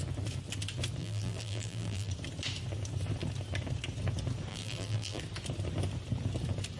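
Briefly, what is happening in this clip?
Wood logs burning in a fireplace, crackling with frequent small snaps over a steady low rumble.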